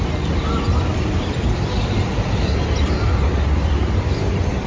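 Busy city street ambience: a steady low rumble of passing road traffic under the general noise of pedestrians.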